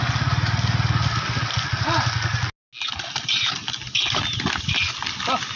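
Bullock cart loaded high with straw moving along a dirt road: a steady low rumble for the first half. After a brief dropout, the bullock's hoof steps and the cart's knocks and rattles follow.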